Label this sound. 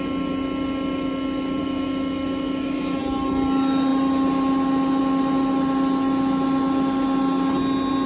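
hydraulic pump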